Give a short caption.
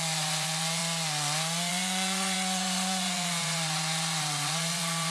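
Two-stroke chainsaw at full throttle cutting into the base of a beech trunk. The engine note sags and recovers over and over as the chain bites into the wood, with a couple of short easings in the cut.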